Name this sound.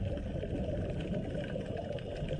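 water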